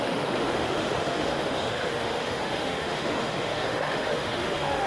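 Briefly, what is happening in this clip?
Boeing 787 Dreamliner's jet engines running at low taxi thrust as the airliner rolls slowly along the runway, heard as a steady, even jet noise.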